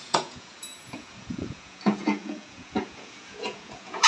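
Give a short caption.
Irregular knocks and clatter of tools and hard building materials being handled during installation work.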